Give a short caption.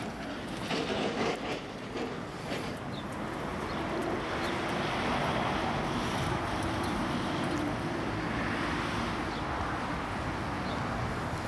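Steady outdoor traffic noise, an even rumble and hiss.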